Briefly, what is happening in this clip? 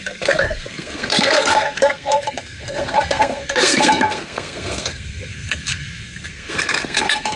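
Camp gear handled by hand: a stainless steel canteen and metal cup clink and knock, while a canvas pouch and backpack straps rustle.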